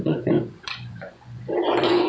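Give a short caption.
Small computer parts and a plastic pry tool handled on a hard tabletop.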